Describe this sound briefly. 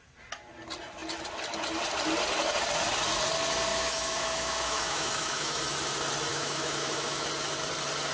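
Belt grinder running, its abrasive belt grinding the edge of a steel knife blank with a steady hum and hiss.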